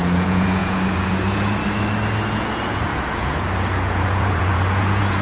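Steady low engine hum of an idling vehicle, with a faint thin whine slowly rising in pitch over the first half.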